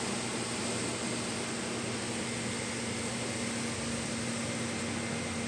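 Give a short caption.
A steady mechanical hum with a low droning tone and a faint high whine over a hiss.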